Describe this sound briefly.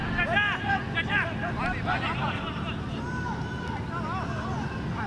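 Players' shouts and calls on a football pitch over a steady rumble of crowd and wind noise.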